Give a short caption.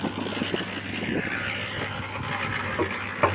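A motor running steadily with a low hum, with a few sharp knocks and clicks over it.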